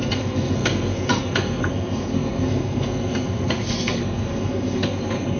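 A metal spoon clinks and scrapes against a stainless-steel frying pan as food in sauce is stirred, about a dozen sharp, irregular clicks. Underneath runs a steady low rumble.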